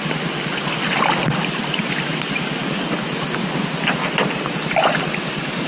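A sharp knock about one and a half seconds in, then a few short splashes as a hooked fish thrashes at the surface beside a wooden boat, over a low steady water noise.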